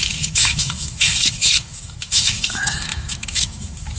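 Paper pages of a spiral-bound road atlas being thumbed through at the corner, a quick run of short rustles and flicks as the pages are leafed.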